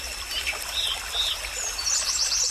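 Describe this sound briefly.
Forest ambience with birds calling. One bird gives a run of five quick rising notes, and other birds give repeated high trilled calls over a steady high-pitched hum.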